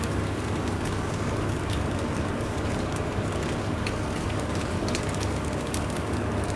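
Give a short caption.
French toast (egg-soaked baguette slices) sizzling in a frying pan: a steady hiss with small crackles and pops.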